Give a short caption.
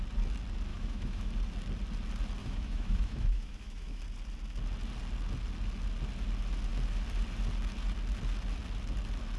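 Heavy rain on a moving car over the steady low rumble of its engine and tyres on the wet road.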